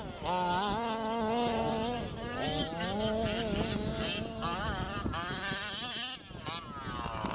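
Two-stroke petrol engines of 1/5-scale RC baja buggies buzzing as they race on dirt, revving up and down so the pitch rises and falls every second or so. A brief lull about six seconds in is followed by a quick drop and climb in revs.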